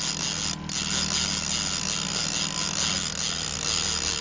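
Fishing reel being cranked to wind in a hooked sockeye salmon, its clicker ratcheting steadily, over the low steady hum of the boat's engine.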